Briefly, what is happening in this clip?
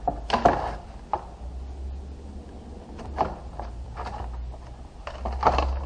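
Irregular knocks, clicks and taps of hard plastic and metal parts being handled while a car's radiator assembly is worked loose.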